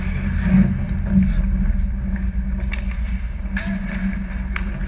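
Ice hockey play: skates scraping across the ice and a few sharp clacks of sticks and puck, over a steady low hum.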